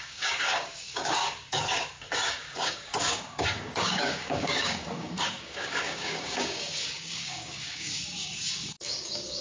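A spoon scraping and stirring dry roasted flour mix around a nonstick frying pan just taken off the heat, in quick repeated strokes, about two to three a second. The strokes grow fainter in the second half.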